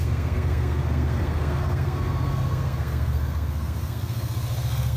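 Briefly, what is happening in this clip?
Bilevel passenger train departing past the platform: a steady rumble of wheels on rail.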